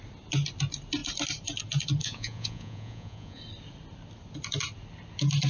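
Keys being typed in quick runs of clicks: a run of taps in the first couple of seconds, a pause, then a denser run near the end.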